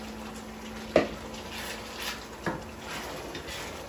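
Shrimp and vegetables simmering in oil in a wok, a soft steady sizzle, with a sharp knock of a wooden spatula against the pan about a second in and lighter knocks and scrapes as the shrimp are stirred in.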